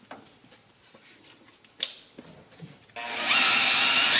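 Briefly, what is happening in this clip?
Power drill running with a steady whine, spinning the external dry-sump oil pump by its pulley to pump the old oil out of the system.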